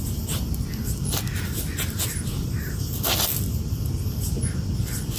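Small pebbles clicking and crunching as a husky puppy noses and digs in gravel, a few sharp scrapes over a low steady rumble.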